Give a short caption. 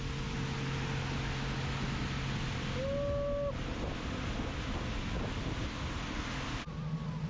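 A motor running steadily under heavy wind and water rush.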